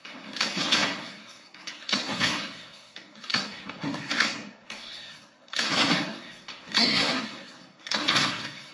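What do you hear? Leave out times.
Husqvarna HU800AWD walk-behind mower's small four-stroke engine being pull-started after three years of storage on old ethanol-free gas: about nine recoil-starter pulls, each with a short burst of cranking.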